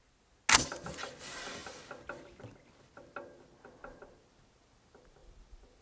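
The action of an S.A.F. Lithgow single-shot 7.62 NATO target rifle being worked to load the next round: a sharp metallic clack about half a second in as it closes, then a few light clicks and knocks as the rifle is handled and settled into the shoulder.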